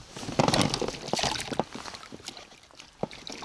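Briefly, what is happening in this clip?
Water splashing and sloshing at the side of an inflatable boat as a perch is landed in a landing net, with scattered light knocks and clicks.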